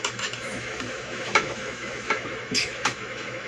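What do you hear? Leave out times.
A metal spoon clicking and tapping against plates as food is served onto rice: several light, irregularly spaced clicks.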